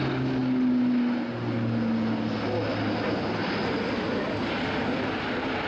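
Airbus A400M's four TP400 turboprop engines and eight-bladed propellers droning as the aircraft banks overhead. It is a loud, low propeller hum that drops in pitch about a second in.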